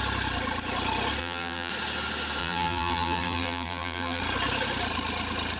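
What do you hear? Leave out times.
Massey Ferguson 9500 tractor's diesel engine running steadily under load as it drags a rear implement through loose soil.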